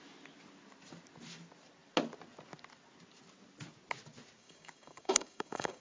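Handling noise: scattered short clicks and knocks, one sharp one about two seconds in and a quick cluster around five seconds in.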